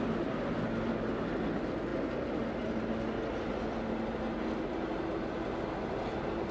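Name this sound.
passenger train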